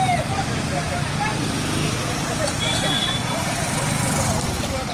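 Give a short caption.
Street traffic.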